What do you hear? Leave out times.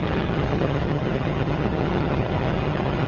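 Helicopter in flight: a steady engine and rotor drone with a constant rushing noise on the microphone.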